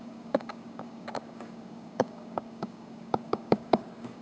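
Stylus tapping and clicking on an iPad's glass screen while writing by hand: irregular sharp ticks, a couple each second, over a faint steady hum.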